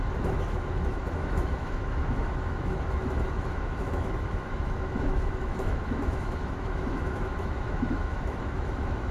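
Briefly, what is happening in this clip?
A JR 415 series electric multiple unit running at speed, heard from inside its leading driving car: a steady rumble of wheels on rail with a faint steady hum of a few tones, and scattered clacks throughout.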